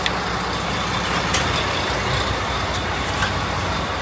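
Heavy truck engine running steadily, a low even rumble, with a couple of faint clicks.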